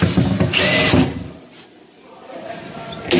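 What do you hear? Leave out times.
Power drill with a number 2 Phillips bit driving machine screws through a wardrobe door's hinge flange, in several short bursts of the motor.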